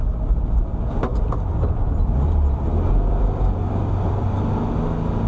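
A 1964 VW Beetle's air-cooled flat-four engine running under way, heard from inside the cabin over road rumble. About halfway through, a steady engine hum rises above the rumble.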